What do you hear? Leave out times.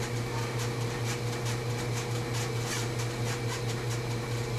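Steady low machine hum, like a fan or motor, with faint scattered ticks over it.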